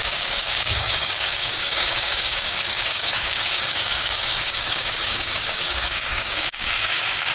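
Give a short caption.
Cashews, onion and tomato pieces frying in oil in a metal kadhai, with a steady sizzle as a spatula stirs them.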